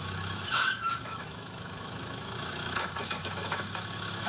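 Station wagon engine running at low revs as the car reverses with a boat trailer in tow. Short louder bursts come about half a second in, about two and a half seconds in and near the end.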